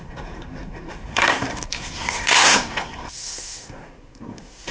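A paper check being torn out of a checkbook in two short rips about a second apart, the second louder. Then a brief high paper hiss as the loose check is pushed along the tabletop.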